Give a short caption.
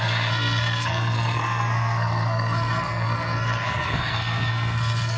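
Small old New Holland rice combine harvester at work, its engine running with a steady low drone and a constant hiss of noise over it.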